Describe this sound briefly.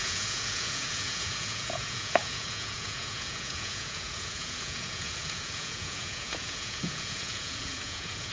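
Marinated chicken legs sizzling on a hot flat stone slab over a wood fire.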